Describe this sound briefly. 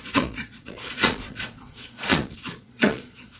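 Knife paring and scraping wood from the edge of a routed cavity in a solid bass guitar body.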